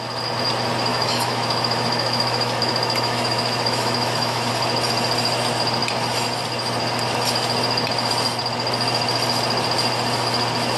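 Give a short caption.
Large metal lathe running as a hand file is held against the spinning stainless-steel threads to clean up their crests, a steady metal-on-metal rasp over the machine's hum.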